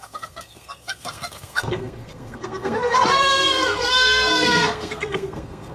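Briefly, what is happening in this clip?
Chickens clucking and calling.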